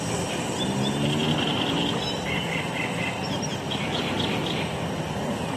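Small birds chirping and trilling in short runs over a steady outdoor hiss, with a brief low drawn-out sound about a second in.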